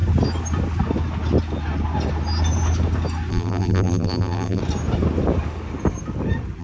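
Komatsu D65E crawler dozer's diesel engine running steadily as it pushes beach sand, with its steel tracks clanking and knocking.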